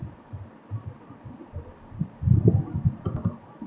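Low, muffled thumps and rumbling at an irregular pace, loudest a little past the middle.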